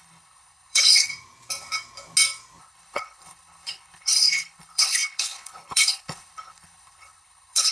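A metal spoon clinking and scraping against a glass bowl as corn kernels are stirred, in irregular taps and scrapes with short pauses between them.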